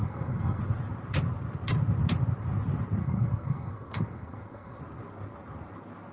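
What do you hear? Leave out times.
Hands handling a Philips hair straightener and its cord.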